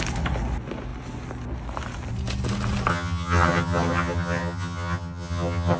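Hands squeezing and crushing dyed gym chalk blocks, which crumble with soft crackling crunches and a few sharper snaps, over a faint steady low hum.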